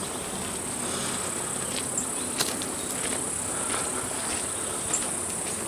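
A steady, high-pitched insect drone from the surrounding forest, with scattered light crunches of footsteps on the dirt trail.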